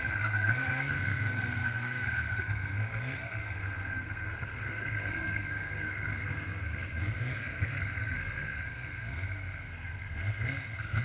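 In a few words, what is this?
snowmobile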